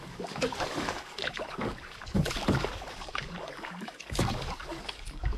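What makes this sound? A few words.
canoe paddle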